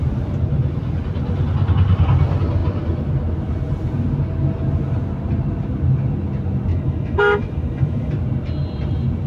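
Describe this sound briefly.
Steady low engine and road rumble inside a Tata Punch's cabin moving slowly in traffic.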